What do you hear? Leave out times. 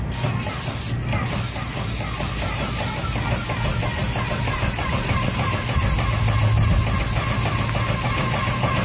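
Airless paint sprayer spraying through a gun on an extension pole.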